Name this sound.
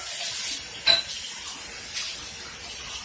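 running water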